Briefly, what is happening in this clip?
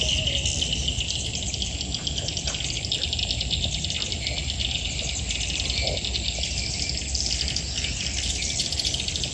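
Swiftlet calls.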